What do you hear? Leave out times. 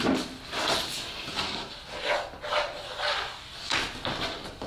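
Long PVC chine strip being lifted and dragged across plywood sheets: irregular scraping and rubbing strokes.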